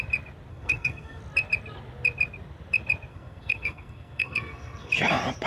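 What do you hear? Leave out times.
Hand-held quail caller (tabcha) worked to imitate a quail's call.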